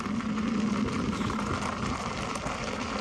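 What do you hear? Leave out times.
Electric unicycle riding along a gravel path: steady tyre noise on gravel, with a low uneven rumble that rises and falls.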